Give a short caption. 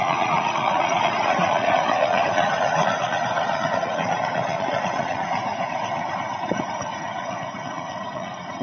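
Single-cylinder diesel engine of a two-wheel walking tractor (power tiller) running steadily under load as its cage wheels churn through paddy mud.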